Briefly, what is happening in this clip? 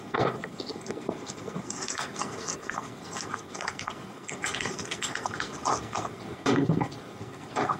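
Shop rag rubbing and crinkling as gloved hands wipe solvent and built-up chain lube off a kart engine's starter-motor sub-assembly, with a few sharper clicks and knocks as the part is handled.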